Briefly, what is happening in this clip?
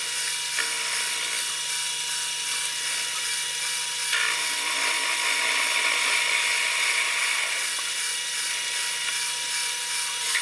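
Grizzly G0768 benchtop metal lathe running, its chuck spinning while the cutting tool faces off the back of a steel part. Steady motor and gear whine with a high hum.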